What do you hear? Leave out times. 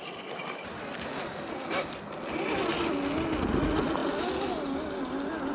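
Electric motor and gear drive of a 1/10-scale RC rock crawler whining as it crawls over rock and sand, the pitch wavering up and down with the throttle.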